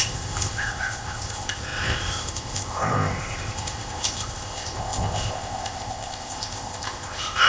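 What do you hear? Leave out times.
Cookware clatter as a utensil knocks against frying pans.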